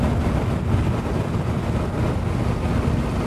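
Kawasaki Ninja ZX-14R's inline-four running steadily at expressway cruising speed through a Yoshimura slip-on exhaust, mixed with wind and road noise.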